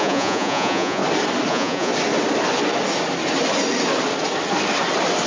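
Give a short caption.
A freight train of loaded bogie hopper wagons rolls past at speed with a steady rumble and the rhythmic clatter of wheels over rail joints.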